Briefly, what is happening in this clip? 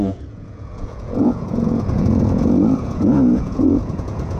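A 125 cc two-stroke dirt bike engine (KTM 125 SX) being revved hard.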